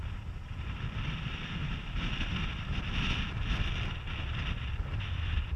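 Car driving on a paved road: steady wind and road noise, a low rumble with a hiss above it, easing off shortly before the end.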